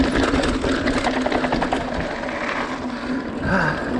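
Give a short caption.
Mountain bike ridden down a dirt trail: steady rolling and rattling noise from the tyres and bike, with frequent knocks over bumps.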